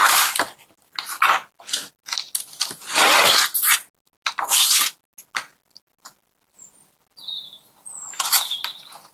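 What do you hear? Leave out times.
Loose paper sheets and a card cover being handled.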